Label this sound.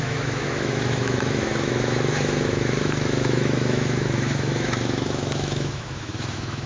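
engine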